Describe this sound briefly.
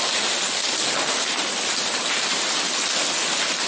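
Steady rain falling: an even hiss with faint, scattered drop ticks in it.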